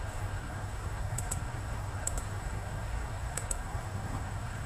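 Light clicks at a computer as the slideshow is started: a few short clicks, most in quick pairs like a press and release, over a steady low hum.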